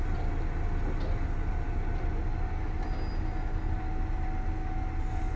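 Two-car diesel railcar train, a KiHa 37 and a KiHa 38, pulling away from a station, its diesel engines running with a steady low rumble and a faint steady whine above it.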